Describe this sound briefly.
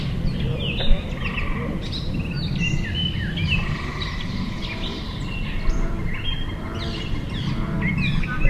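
Swamp soundscape: many birds calling and chirping at once, overlapping throughout, with intermittent low rumbles underneath.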